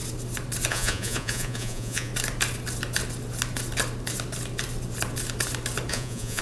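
A tarot deck being shuffled by hand: a long run of quick, soft card clicks and flicks, over a steady low hum.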